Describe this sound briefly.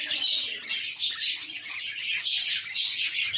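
A flock of young budgerigars chirping all together, a dense, unbroken chatter of many overlapping high chirps.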